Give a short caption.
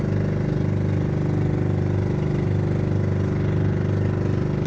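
Inboard engine of a motorized outrigger boat running steadily while underway.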